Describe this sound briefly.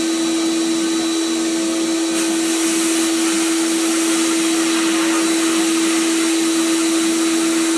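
Media blast cabinet running: a continuous hiss of abrasive blasting from the nozzle against a pressed-steel toy truck cab, stripping its old paint and rust, over a steady low hum.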